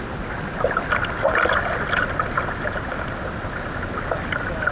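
Kayak paddling: small splashes and drips from the paddle blades at uneven intervals, the loudest cluster about one and a half seconds in, over faint steady water noise.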